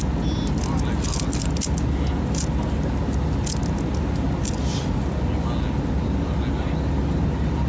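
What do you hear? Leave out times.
Steady low drone of an airliner cabin, with frequent quick plastic clicks of a 3x3 Rubik's cube being turned.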